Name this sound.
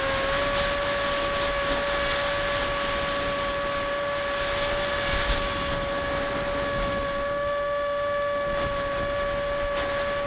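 RC plane motor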